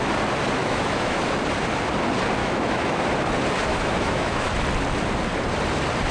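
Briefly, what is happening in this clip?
Waves breaking and washing against a rock jetty, with wind buffeting the microphone.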